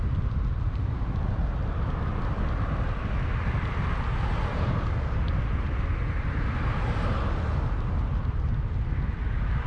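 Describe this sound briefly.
Wind buffeting the microphone of a bicycle-mounted camera while riding, a steady low rumble. Over it, cars pass on the adjacent road several times, each a swell of tyre and engine noise that rises and fades.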